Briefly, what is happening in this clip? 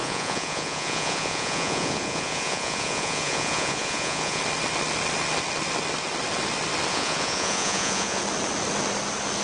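Steady whine of a radio-controlled aircraft's motor and propeller over air rushing past the onboard microphone.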